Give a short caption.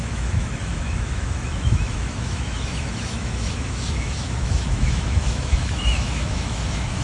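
Outdoor ambience.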